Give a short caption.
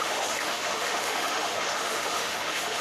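Onion rings frying in hot oil in a Hamilton Beach electric deep fryer: a steady bubbling sizzle with fine crackling, the rings nearly done.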